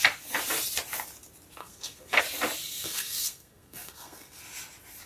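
Paper pages of a handmade junk journal being turned and brushed by hand: rustling in the first second, another rustle about two seconds in that runs on as a short sliding hiss, then it goes quiet.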